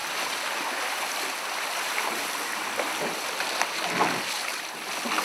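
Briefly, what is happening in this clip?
Steady rush of water and wind as the OceanOne trimaran's hulls slice through the sea at speed, throwing up spray and wake.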